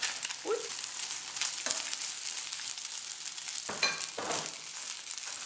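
Fried egg, smoked sausage and bacon sizzling in oil in a pot as cooked rice is tipped in on top. A spatula stirring it gives a few scrapes and knocks, the strongest about three and a half seconds in.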